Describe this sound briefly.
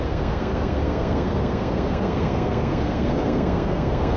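Wind rumbling on the microphone over the steady wash of small waves on a shallow beach.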